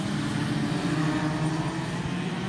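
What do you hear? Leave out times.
A pack of 125 cc two-stroke racing karts running hard around the circuit, several engine notes overlapping and rising and falling in pitch as the karts accelerate out of the corners and brake into them.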